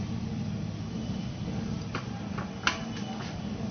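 A few short, sharp clicks and taps from a glass jar being filled with masala-coated raw mango pickle pieces, over a steady low hum.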